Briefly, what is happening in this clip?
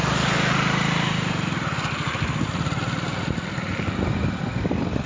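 Small motorcycle engine running steadily while riding.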